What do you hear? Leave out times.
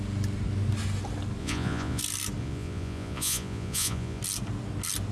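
Hand ratchet turning the 10 mm bolts that hold the engine oil cooler line fitting, tightening them down on a new gasket.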